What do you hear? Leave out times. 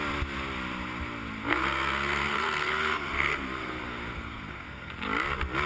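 Honda TRX300EX sport quad's single-cylinder four-stroke engine racing, revving up and down through the gears, with the throttle briefly chopped a few times before it pulls hard again.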